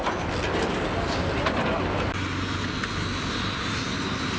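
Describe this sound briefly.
A steady low engine hum from vehicles in a banger-racing pit area, with indistinct voices talking in the background.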